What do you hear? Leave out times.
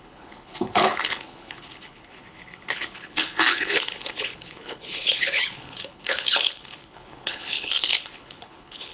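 Hands tearing open and picking at the inner seal of a plastic supplement bottle.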